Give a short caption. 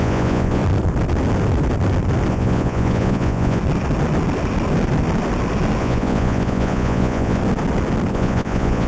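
Steady, loud wind rush on the microphone of a motorcycle being ridden at speed, with the bike's engine running underneath.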